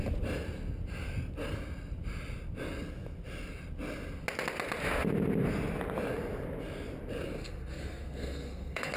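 Two short bursts of close automatic gunfire, rapid sharp shots, one about halfway through and another starting near the end, with fainter cracks before them.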